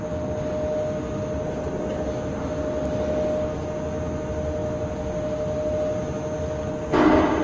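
Steady mechanical hum with a constant tone, like a kitchen fan or extractor, under the soft handling of grape leaves being rolled by gloved hands. A brief louder rustle comes about seven seconds in.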